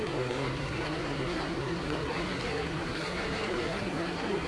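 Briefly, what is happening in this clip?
SYMA toy quadcopter's small electric motors and propellers whining loudly, heard close up through the drone's own onboard camera, the pitch wavering up and down as the throttle changes.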